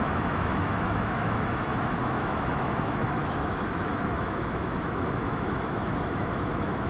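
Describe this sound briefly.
GBRF Class 66 diesel locomotive 66767, with its two-stroke EMD V12 engine, drawing closer with a train of box wagons.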